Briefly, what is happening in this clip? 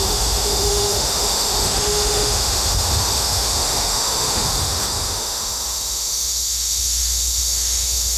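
Steady, high-pitched chorus of insects.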